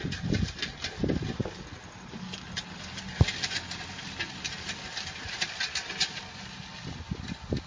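Farm tractor's diesel engine running steadily under load as it pulls a disc harrow through the field, with scattered sharp clicks and irregular low thumps over the hum, one click standing out about three seconds in.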